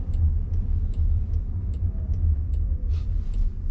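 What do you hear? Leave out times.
Low road and tyre rumble inside an electric car's cabin as it rolls slowly through traffic.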